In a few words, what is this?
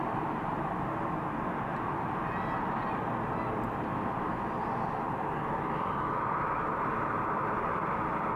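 road traffic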